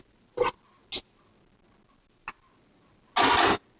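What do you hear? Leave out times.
A few short clicks and knocks of kitchen items being handled.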